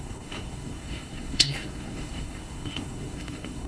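Close-miked chewing of a BBQ pork sandwich: faint, scattered wet mouth clicks, with a bite into the sandwich near the end. Under it runs a steady low electrical hum.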